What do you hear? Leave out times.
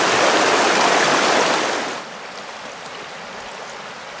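River water rushing over rock falls and shallow rapids in a steady rush.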